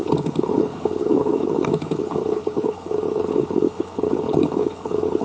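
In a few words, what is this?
mouse click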